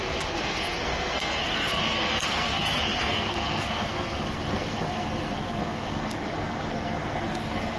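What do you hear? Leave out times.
Class 153 Sprinter diesel multiple unit running slowly along the platform, its underfloor diesel engine giving a steady hum.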